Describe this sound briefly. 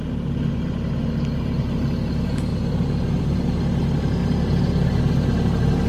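Tractor diesel engine running steadily while driving the fan of a Shaktiman Vineyard-600 air-blast sprayer, which is spraying mist.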